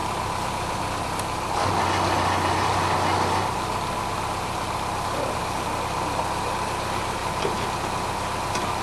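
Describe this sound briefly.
Boat engine running steadily, with a constant thin whine over its hum.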